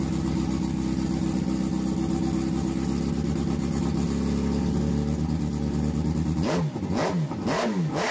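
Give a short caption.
Suzuki GSX-R 1100 inline-four engine, newly fitted with a turbo conversion, running on its first test start.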